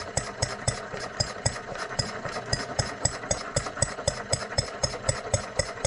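Model hot-bulb-style engine running steadily on its bench, firing with a quick, even beat.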